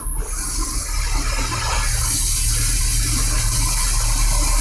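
Hot air station blowing a steady hiss onto an iPhone logic board, heating it until the solder melts, with a low hum underneath. The hiss grows stronger and brighter about two seconds in.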